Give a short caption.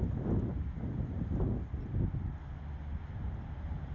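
Wind buffeting the microphone.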